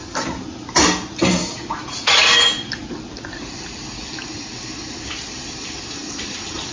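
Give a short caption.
Dishes and cutlery clattering a handful of times.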